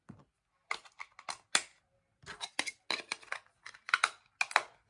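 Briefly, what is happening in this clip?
Sharp plastic clicks and snaps in irregular clusters from a TV remote being handled as batteries are fitted and its battery cover slid into place.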